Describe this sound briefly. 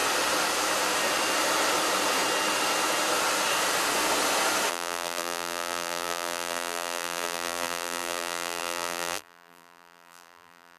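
Handheld hair dryer blowing hair.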